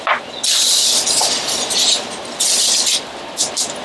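A dry, bare tree branch being handled and carried, its twigs rustling, clicking and scraping in a few short crackly bursts.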